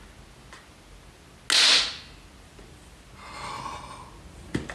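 Dexcom G7 sensor applicator firing with one loud, sharp snap as it drives the sensor into the upper arm. About two seconds later comes a short startled gasp, then a smaller click near the end.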